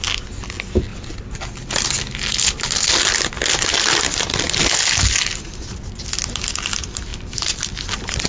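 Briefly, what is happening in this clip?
Foil trading-card pack wrappers (2014 Panini Prizm football packs) being torn open and crinkled by hand, in several bursts of rustling and tearing with short pauses between.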